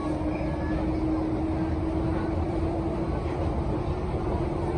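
1972 Stock Bakerloo line tube train running along the track: a continuous loud rumble with a steady whine held at one pitch.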